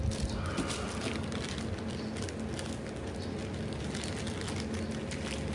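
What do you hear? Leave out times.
A drink sipped through a straw and the light crinkling of its thin plastic bag, faint small clicks, over a steady low hum.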